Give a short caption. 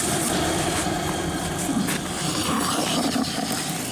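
Rustling and scuffling of feet and bodies on dry leaves and ground litter.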